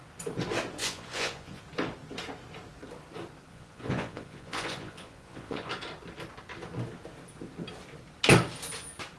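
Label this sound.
snowblower engine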